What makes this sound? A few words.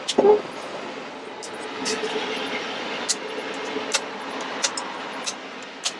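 switch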